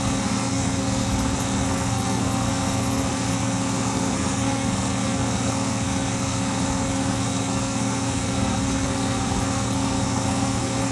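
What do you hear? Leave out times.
Case 1570 tractor's diesel engine running steadily under load while pulling a five-bottom plow, with an even, unchanging note.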